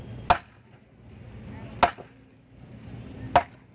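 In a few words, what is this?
hammer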